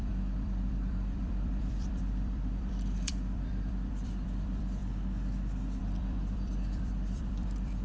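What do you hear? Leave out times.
Steady low background hum with a few sharp, isolated clicks.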